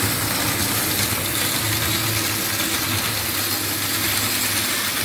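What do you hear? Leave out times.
Märklin H0 model trains running on the layout: a steady rolling hiss of wheels on the track, with a faint low motor hum underneath.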